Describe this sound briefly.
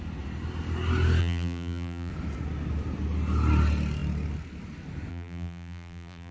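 Street traffic: a steady rumble of motor vehicles.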